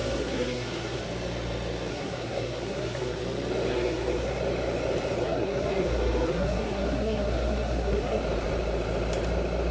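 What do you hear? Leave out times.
A radio-controlled model excavator and dump truck running: a steady simulated diesel idle from a sound module, with short whines that rise and fall again and again as the models move.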